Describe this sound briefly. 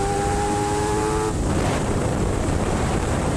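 Aprilia RSV4's V4 engine accelerating hard on track, its pitch climbing in three pulls, over heavy wind rush on the microphone.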